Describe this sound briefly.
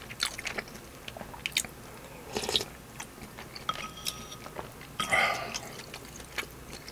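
Close-miked chewing of food: faint, irregular wet mouth clicks and soft crunches, with a few louder bites.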